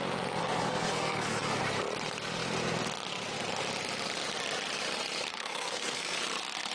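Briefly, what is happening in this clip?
Small petrol engines of mini bikes running and revving, their pitch rising and falling as the throttle opens and closes.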